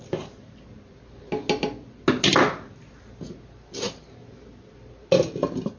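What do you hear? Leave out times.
Silicone spatula scraping and tapping against a stainless steel skillet in a quick run of strokes while stirring taco meat.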